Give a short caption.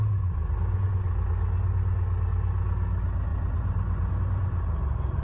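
Detroit Diesel two-stroke diesel engine running steadily, heard from inside the truck's cab. Its note dips briefly a few times.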